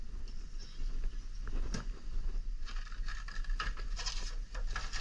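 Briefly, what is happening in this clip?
Rustling and clattering from hands handling tools and gear.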